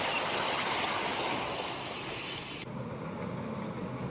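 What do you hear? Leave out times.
Ride-on scale model train running on its track.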